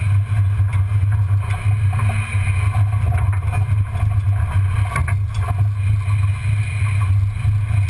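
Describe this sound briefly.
1994 Ford Bronco's engine and drivetrain droning steadily at low speed, heard from under the chassis as the truck crawls over dirt and gravel.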